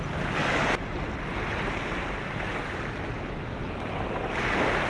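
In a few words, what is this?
waves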